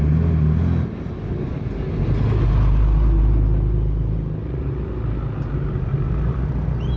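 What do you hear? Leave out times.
Heavy diesel engines of a hydraulic excavator and a loaded dump truck working.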